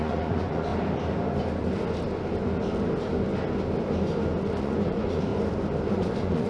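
Old flour-mill machinery running: a loud, steady mechanical drone with a low hum and a continuous clatter. The noise comes from the aged roller mills, all driven from a single motor.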